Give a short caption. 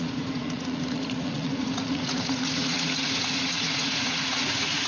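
Eggs frying and sizzling in hot oil in a wok as they are stirred, over a steady low hum.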